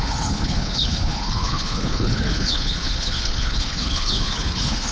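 A siren wailing: one tone sliding down, then up over about two seconds, then down again in a slow cycle, with birds chirping several times over it.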